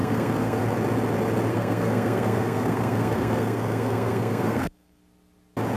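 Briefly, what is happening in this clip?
Steady machinery noise with a low hum, cut by two brief dropouts.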